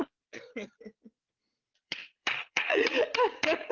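Laughter: a few short laughs, a brief pause, then from about two seconds in hearty laughing with a quick run of hand claps or slaps, about four a second.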